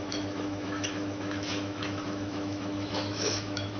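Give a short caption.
Wooden chopsticks clicking and scraping against a ceramic bowl while eating, a few short clicks and three brief scrapes, over a steady low electrical hum.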